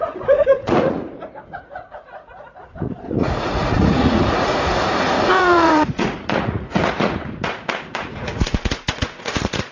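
Leftover New Year's fireworks going off on pavement: a sharp bang about a second in, then a steady hissing spray from about three and a half seconds, followed by a quick irregular run of crackling pops over the last four seconds.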